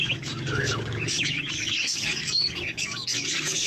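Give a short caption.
A flock of budgerigars chattering together: a dense, continuous mix of many overlapping chirps and warbles.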